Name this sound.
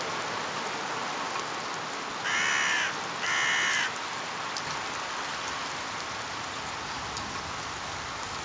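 crow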